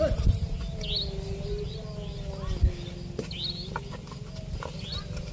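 Water buffalo in a pen giving one long, drawn-out moo lasting about four seconds, with small birds chirping now and then and a couple of dull knocks.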